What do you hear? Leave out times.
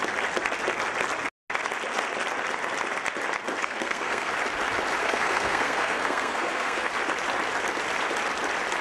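Large audience giving a standing ovation: dense, steady clapping from many hands.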